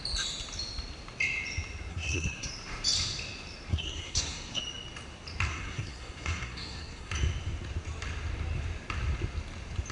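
Basketball game on a hardwood court: a basketball bouncing and thudding, with many short, high squeaks from sneakers on the floor, scattered irregularly through the play.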